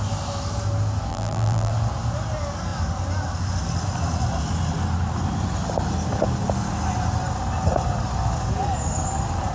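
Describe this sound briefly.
Steady low rumble of busy city road traffic, buses and cars passing.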